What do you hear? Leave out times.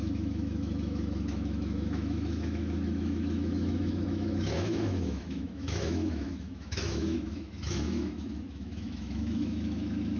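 Honda CRX Si's four-cylinder engine running as the car drives off slowly, its note rising and falling a little with the throttle. A few sharp knocks come in between.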